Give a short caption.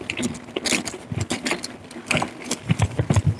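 Carrera Hellcat mountain bike rattling and clattering down a rough trail: a dense, irregular run of clicks and knocks from the bike and its tyres on stony ground.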